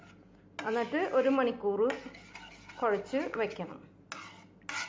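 Metal spoon stirring thick white sauce in a stainless steel pan, scraping the bottom with squeaky strokes about a second and three seconds in, then a sharp clink of spoon on pan near the end.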